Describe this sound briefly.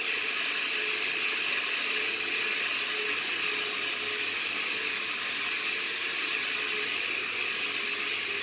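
A wire brush on a handheld rotary power tool starts up and runs steadily against a wood beam, scouring away the softer grain to give it a weathered texture. The tool makes a steady whine over a loud hiss.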